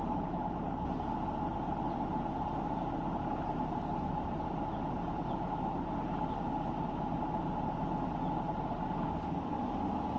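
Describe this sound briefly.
Steady engine and road noise of a car being driven, with a constant hum.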